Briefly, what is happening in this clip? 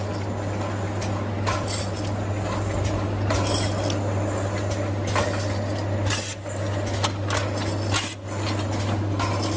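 Automatic aluminium can seaming line running: a steady low machine hum with empty aluminium cans clinking and clanking irregularly against each other and the conveyor guide rails.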